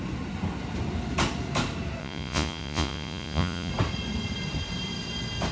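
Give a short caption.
JR Shikoku 7200 series electric train arriving and slowing past the platform, wheels clacking over rail joints above a low running rumble.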